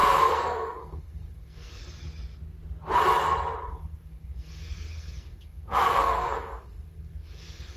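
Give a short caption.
A woman breathing hard with each rep of twisting crunches.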